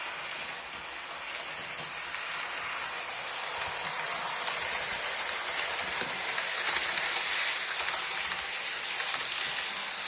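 HO-scale model train, a Mehano 2-8-0 Consolidation steam locomotive with passenger cars, running along the layout track: a steady rolling rattle of wheels on rail that grows louder as the train passes close, then eases off near the end.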